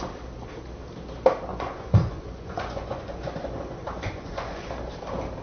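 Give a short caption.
Scattered light clicks, taps and rustles of trading card boxes and packs being handled on a table.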